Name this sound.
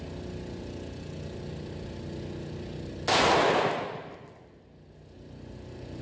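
rifle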